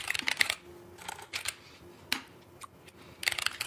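Typing on a computer keyboard: quick runs of key clicks at the start and again near the end, with a lull of only a few scattered keystrokes in between.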